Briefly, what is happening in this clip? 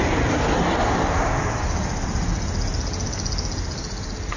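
Road traffic beside the sidewalk.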